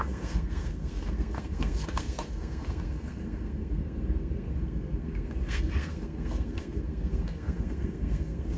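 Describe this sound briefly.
Glossy pages of a CD album's photobook being handled and turned: scattered crisp paper rustles and small clicks, in two clusters, over a steady low hum.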